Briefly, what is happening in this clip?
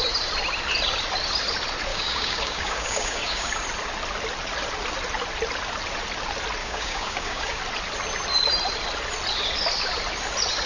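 Steady rush of flowing water.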